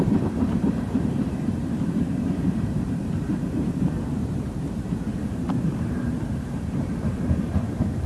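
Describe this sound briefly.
Freight cars of a passing Union Pacific train rolling by.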